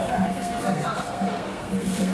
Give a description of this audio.
Ambientes Sonoros en los Mercados Campesinos que tienen lugar cada quince días en el polideportivo del barrio La Esperanza séptima etapa.